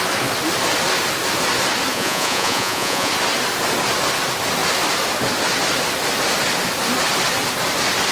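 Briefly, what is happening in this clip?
Steady rushing noise of a narrow-gauge cogwheel (rack) train running on its rack section, with a faint regular pulse in it.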